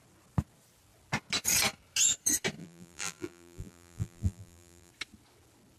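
Pet ferrets moving about on blanket bedding close to the microphone: a quick run of short hissy scuffles and rustles about one and a half seconds in, then scattered light clicks and taps.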